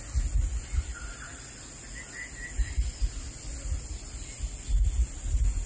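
Riverside ambience: a steady high insect drone, with wind rumbling on the microphone that gusts at the start and again about four and a half seconds in. A few faint bird chirps come about one and a half seconds in.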